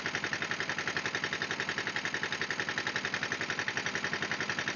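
Small outboard-style engine of an outrigger fishing boat running steadily under way, a fast even pulse of about ten beats a second.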